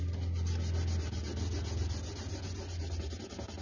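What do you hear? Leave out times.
Fingers rubbing and blending pastel on paper.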